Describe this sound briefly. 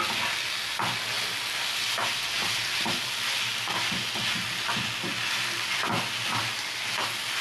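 Chicken and raw shrimp filling sizzling in a frying pan while a wooden spoon stirs it. Frequent short scrapes and taps of the spoon against the pan sound over the steady frying hiss.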